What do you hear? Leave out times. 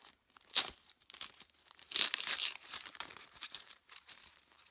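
Packaging wrap rustling and crinkling in a series of short, sharp bursts as a protective sheet is handled and pulled away from a drawing tablet in its box.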